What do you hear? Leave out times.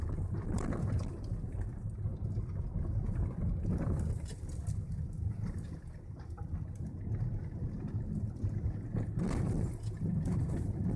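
Vehicle driving over a gravel track, heard from inside the cabin.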